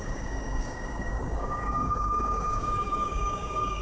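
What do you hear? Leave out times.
Stadler KISS double-deck electric train at the platform.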